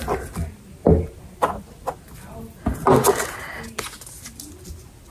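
Construction paper and a glue stick handled on a tabletop: a few soft knocks and taps with light paper rustling as cut-out pieces are picked up and pressed down.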